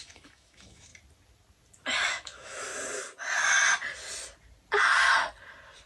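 A woman gasping and panting hard through her open mouth: four breathy rushes of air in the second half, the loudest near the end. These are the reactions of a mouth burning from an extremely spicy chili chip.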